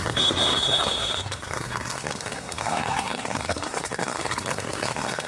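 Rain falling steadily, a dense patter of fine drop ticks, with a brief steady high tone about half a second in that lasts about a second.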